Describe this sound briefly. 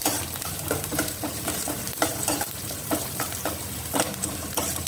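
A tempering of chana dal, urad dal, mustard seeds, curry leaves, green chillies and cumin sizzling in hot oil in a stainless steel pan while being stirred briskly. A steady sizzle runs under many irregular sharp clicks.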